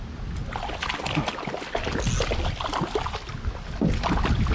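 Water splashing and small knocks against a kayak hull as the kayak moves through the water, with wind rumbling on the microphone. A sharper knock comes about four seconds in.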